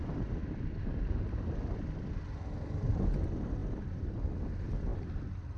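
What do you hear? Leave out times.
Suzuki GD 110S motorcycle's small single-cylinder four-stroke engine running at a steady cruise on a dirt track, mixed with rumble of wind and tyres.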